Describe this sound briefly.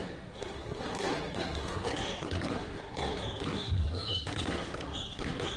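Squash rally: sharp cracks of the ball off rackets and the court walls at an irregular pace, with sneakers squeaking on the wooden court floor.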